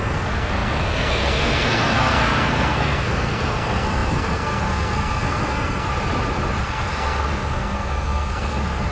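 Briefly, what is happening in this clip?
Wind buffeting the microphone of a handlebar-mounted camera on a moving bicycle: a loud, steady low rumble with road noise.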